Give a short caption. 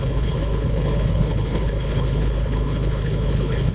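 Steady low engine hum, like a motor idling.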